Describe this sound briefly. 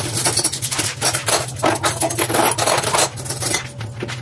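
Metal cutlery clinking and clattering as handfuls of utensils are sorted into a kitchen cutlery drawer, many quick irregular clinks.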